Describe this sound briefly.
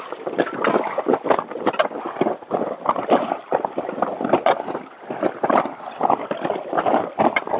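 Footsteps crunching and scraping on glacier ice as hikers walk, an irregular stream of crunches.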